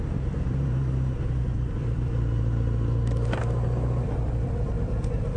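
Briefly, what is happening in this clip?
Kawasaki Z900RS inline-four engine running steadily at low revs, heard close up from the bike's own microphone.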